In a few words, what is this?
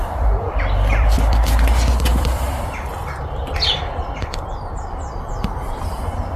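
ambience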